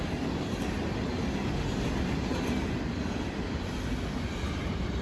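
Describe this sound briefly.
Freight train's open hopper and gondola cars rolling past close by: a steady rumble and rattle of steel wheels on rail.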